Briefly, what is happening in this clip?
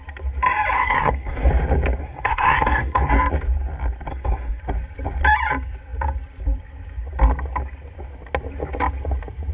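Wind buffeting the microphone and water rushing along the hull of a Stiletto sailing catamaran under way, swelling in several loud rushes, with scattered light clicks and knocks from the deck gear.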